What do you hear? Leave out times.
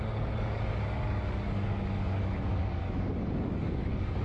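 Onboard sound of a sport motorcycle at track speed: its engine note under heavy wind rush.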